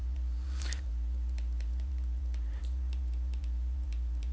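Steady low electrical hum, with light, scattered clicks and taps of a stylus writing on a tablet screen.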